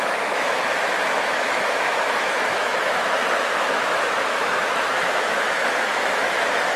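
Creek water running steadily over a shallow riffle and around rocks, an even rushing hiss.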